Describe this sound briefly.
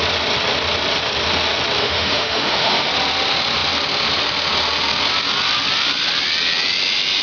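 Zoomie 66 2x72 belt grinder running on its 1 HP TEFC motor under a variable-frequency drive.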